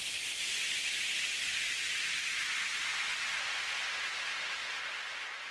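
A long, steady hiss that slowly falls in pitch and fades out near the end.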